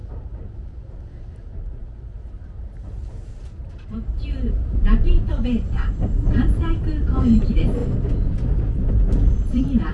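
Nankai rapi:t electric express train heard from inside the carriage, a steady low rumble as it runs. About four and a half seconds in, a voice starts speaking over the rumble and is louder than the train.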